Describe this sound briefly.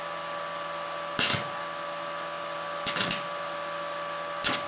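Electric arc struck again and again between a carbon rod from a salt battery and a copper wire twist, on a welding inverter set to 20 amps.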